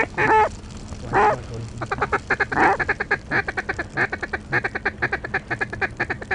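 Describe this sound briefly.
Mallard duck calls blown by hunters working a circling flock of mallards.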